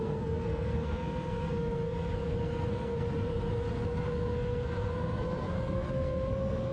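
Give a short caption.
7-inch FPV quadcopter's brushless motors and propellers whining steadily in flight, heard from the onboard camera over heavy wind rush.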